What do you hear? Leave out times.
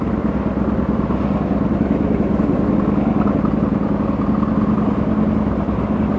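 Motorcycle engines running at riding speed, heard from a bike-mounted camera, with a steady low hum and some wind noise.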